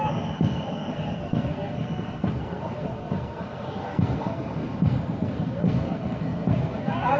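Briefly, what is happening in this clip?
Scattered short shouts and calls from players on a football pitch, heard across a largely empty stadium.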